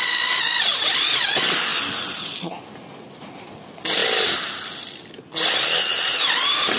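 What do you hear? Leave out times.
Corded electric drill running in several bursts with short pauses, its whine rising and falling in pitch as the bit bites into and drills out the pop rivets on a motorcycle racing exhaust muffler's metal shell.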